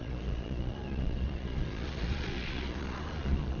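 Wind rumbling on the microphone while riding an open chairlift, with a faint steady high whine underneath and a soft gust of hiss swelling a little past halfway.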